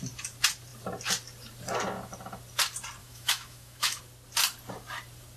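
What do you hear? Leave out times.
Aluminium camera tripod being handled: a string of sharp clicks and light knocks at irregular intervals as its legs and fittings are worked.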